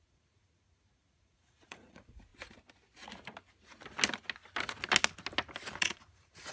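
A tuxedo cat biting and chewing at a white mailer envelope, the envelope crinkling and crackling in irregular bursts that start about two seconds in and grow louder.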